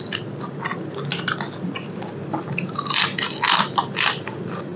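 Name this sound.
chewing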